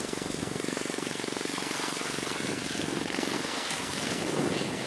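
Long-tail boat engine running steadily with a fast, even pulse. Near the end it turns rougher.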